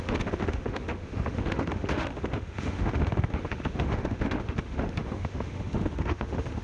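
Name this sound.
wind noise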